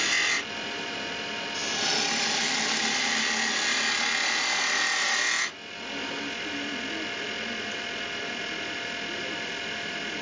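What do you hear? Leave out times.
Abrasive strip pressed against a wooden candlestick spinning on an Axminster wood lathe: a loud rasping scrape in repeated strokes with short breaks, over the steady hum of the lathe.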